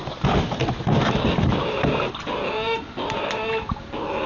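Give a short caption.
Domestic fowl clucking in a farmyard.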